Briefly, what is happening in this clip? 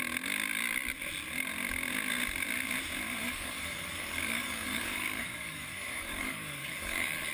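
Motocross dirt bike engine heard from onboard the bike as it is ridden around a dirt track, the revs rising and falling as the throttle is opened and shut.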